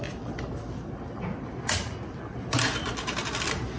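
Clicking and crackling from a jar of Prego pasta sauce being opened by hand. There is one sharp click about two seconds in, then a quick run of clicks for about a second.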